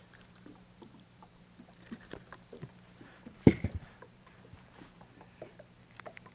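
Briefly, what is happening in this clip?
Handling noise as a small largemouth bass is held and unhooked in a boat: scattered light taps and clicks.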